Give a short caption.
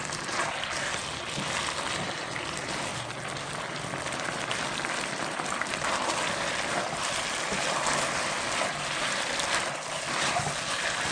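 Food frying and sizzling in hot oil in a nonstick pan, with a silicone spatula stirring and scraping, small clicks and pops through the sizzle.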